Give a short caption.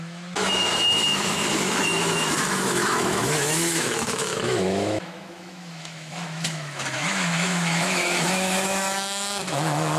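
Subaru Impreza rally car's flat-four engine revving hard and shifting gear as it passes at speed. It is heard over several short passes that start and stop abruptly.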